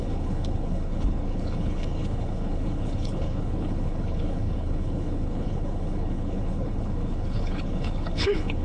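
Steady low rumble inside a parked car's cabin, with faint chewing of a crispy Cheetos-crusted mozzarella corn dog and a short 'mm' near the end.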